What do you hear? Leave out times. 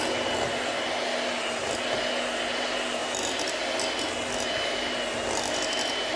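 Electric hand mixer running steadily at one speed, its beaters whipping pastry cream with softened butter in a bowl.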